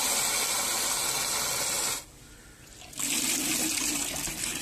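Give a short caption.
Water pouring and splashing in a steel bowl as soaked split black gram and rice are washed by hand.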